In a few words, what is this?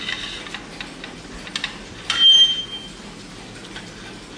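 toy clock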